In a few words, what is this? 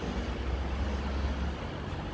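siren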